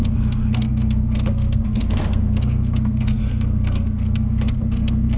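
A vehicle engine idling steadily, with the rapid clicking of a ratchet strap being cranked tight over a lawnmower.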